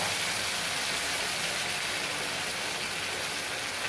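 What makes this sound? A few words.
simmering pan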